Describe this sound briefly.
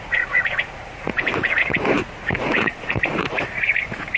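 Common quail calling over and over in quick groups of short, high chirps. A few sharp knocks sound among them.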